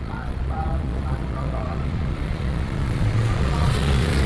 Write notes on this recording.
Trafficking buns sound, Sony PCM D50+ Soundman OKM II